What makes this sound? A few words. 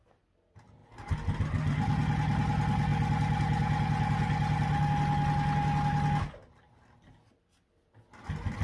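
sewing machine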